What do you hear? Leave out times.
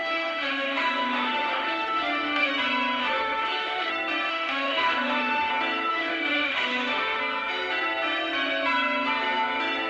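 Church tower bells rung in changes: a full peal, each sequence stepping down in pitch bell by bell and repeating over and over, loud and steady.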